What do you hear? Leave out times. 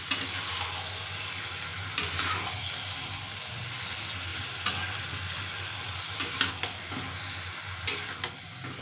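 Raw chicken pieces sizzling in hot oil with fried onions in a wok.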